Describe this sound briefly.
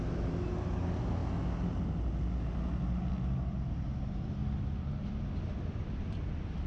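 City traffic: bus and car engines running and pulling away past the crossing.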